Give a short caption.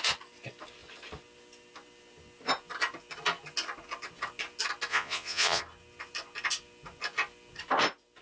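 Irregular metal clicks and clinks of change gears and a wrench being handled while the gear train on a Grizzly mini lathe is changed.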